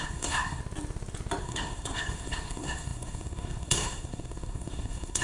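A utensil stirring dry-roasting grated coconut and spices in a metal pan, scraping and clinking against the pan in short repeated strokes, with a sharper knock about three and a half seconds in and another near the end.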